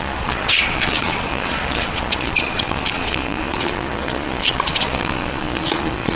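Tennis ball being hit and bouncing on a hard court during a rally: short, sharp pops scattered a second or so apart, with shoe scuffs on the court surface.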